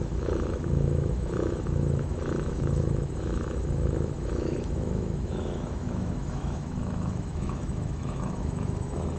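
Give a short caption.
Mother cat purring steadily while licking her newborn kitten.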